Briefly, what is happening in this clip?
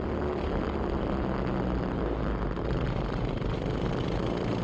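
Go-kart engine heard from on board, pulling away and running round the track, its pitch climbing and dropping again and again as the throttle opens and closes through the corners.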